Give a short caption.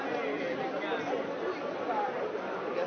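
Crowd chatter: many voices talking over one another at a steady level.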